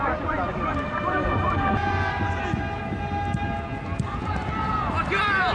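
Match ambience at a youth football game: scattered shouts from players and spectators, a held tone with several pitches for a couple of seconds near the middle, and a few sharp knocks.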